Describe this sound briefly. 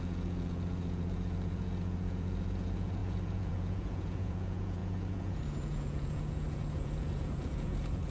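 A Peterbilt semi-truck's diesel engine drones steadily, heard from inside the cab while cruising at highway speed, with road noise underneath.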